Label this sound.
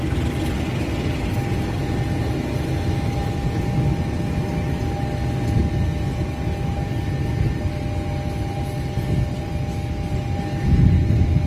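train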